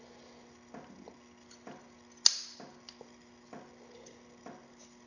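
Light clicks and taps of metal parts being handled as the heat shield is turned off an aluminium transmission governor solenoid housing, with one sharp, louder click about two seconds in.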